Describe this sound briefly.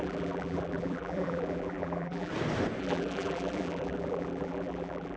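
Wind buffeting the microphone over rushing ocean surf and breaking waves, swelling and easing in surges.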